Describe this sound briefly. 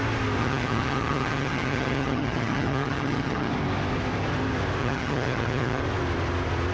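Pro Stock dirt-track stock car's engine at racing speed, heard from inside the cockpit over a loud rushing noise. Its pitch drops and climbs back several times as the driver lifts off and gets back on the throttle lap after lap.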